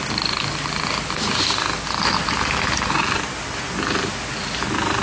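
Domestic cat purring faintly while being stroked, the purr swelling and easing about once a second.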